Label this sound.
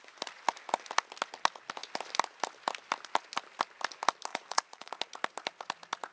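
applause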